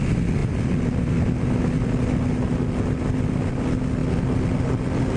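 Yamaha MT-09 Tracer's inline three-cylinder engine running at highway speed, its note holding steady, under heavy wind rush on the microphone.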